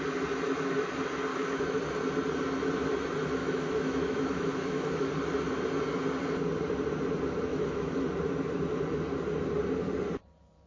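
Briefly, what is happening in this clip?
Electric kettle heating toward the boil.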